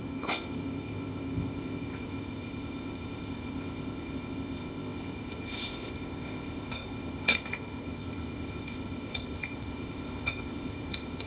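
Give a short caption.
Eating sounds: a metal spoon and chopsticks clicking now and then against a ceramic bowl, with wet chewing and noodle sounds, over a steady low hum.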